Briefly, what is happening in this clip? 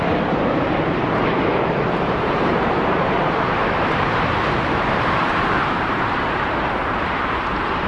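Jet noise from a Boeing 737-800's two CFM56-7B turbofans as the airliner flies in on landing approach and rolls out on the runway: a steady, continuous roar.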